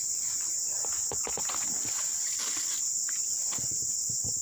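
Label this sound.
insects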